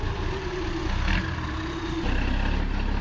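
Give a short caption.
Isuzu ten-wheeler dump truck's turbocharged 270 diesel engine pulling hard under a load of soil, with a turbo whistle over the engine note.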